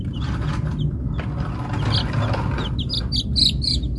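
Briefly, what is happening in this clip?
A flock of baby chicken chicks peeping continuously, many short high chirps overlapping, over a steady low rumble.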